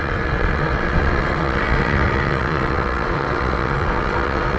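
Automatic scooter, fitted with a big-valve head and racing cam, running at a steady cruising speed, with wind rushing over the microphone.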